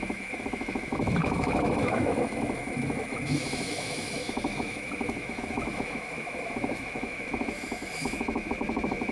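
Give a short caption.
Scuba diver breathing through a regulator, heard underwater through the camera housing.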